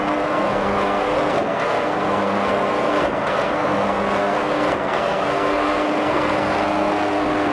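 Zero-turn riding mower running loud and steady as it drives slowly forward.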